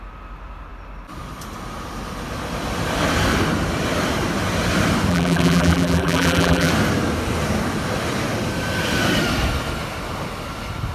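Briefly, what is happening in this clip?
Red electric multiple-unit train accelerating away, its traction motors giving a steadily rising whine.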